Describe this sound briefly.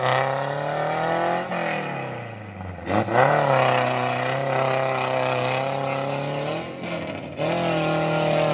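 Small four-wheel-drive jeep's engine revved hard over and over.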